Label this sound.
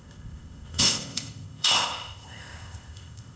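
metal clack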